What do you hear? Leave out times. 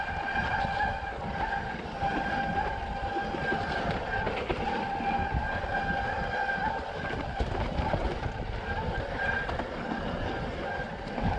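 Mountain bike rolling down a steep dirt trail: a steady rush of tyre and rattle noise.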